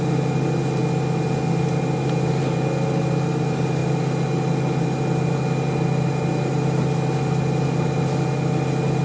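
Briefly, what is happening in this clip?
KiHa 40 diesel railcar running steadily, heard from inside the passenger cabin: an even, unchanging engine drone with the running noise of the train.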